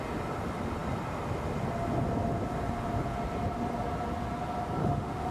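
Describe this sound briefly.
Class 70 diesel-electric locomotive running as a light engine, its diesel engine giving a steady rumble.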